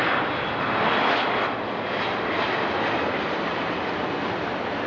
Sound effects > Other mechanisms, engines, machines
Boeing 737-223(F), UsaJet Airlines flyby, 150Mts close, last 2.77 miles for land procedure. Recorded with SONY IC Recorder. Mod. ICD-UX560F